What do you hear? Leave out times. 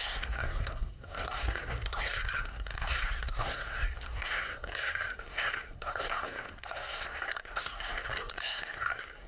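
Raw groundnuts being dry-roasted in a metal saucepan and stirred with a metal spoon: a continuous rattle and scrape of nuts and spoon against the pan.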